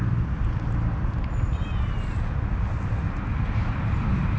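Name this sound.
cat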